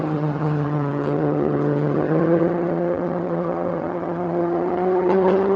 Орджоникидзе ул., Москва, Россия - Ordzhonikidze street
Ordzhonikidze street. At the entrance to the Red and white store. You can hear the wind blowing, people talking, a tram goes, cars go, then a car starts, a truck goes, a motorcycle and other street noises. Day. Clearly. Without precipitation.
Москва, Центральный федеральный округ, Россия, 16 May 2020, 14:20